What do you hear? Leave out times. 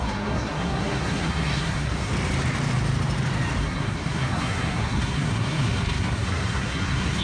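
Steady roadside traffic: heavy diesel trucks, cars and motorbikes passing one after another.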